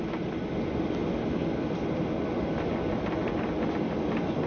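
Cabin noise inside a Boeing 737-800 taxiing: a steady rumble of the CFM56 jet engines and the rolling airframe, with faint knocks from the wheels passing over pavement joints.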